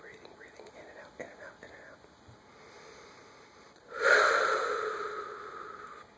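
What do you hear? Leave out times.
Effortful breathing of a man with cystic fibrosis: a run of short, quick breaths.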